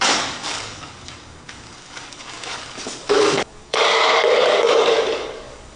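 A series of knocks and impacts: a sharp knock just after the start, a short thud a little past three seconds, then the loudest, a sudden crash about four seconds in whose ringing fades over a second or so.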